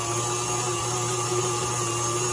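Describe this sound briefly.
Stand mixer motor humming faintly as its wire whisk beats coffee cream in a steel bowl.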